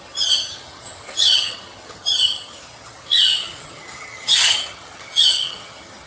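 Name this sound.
animal call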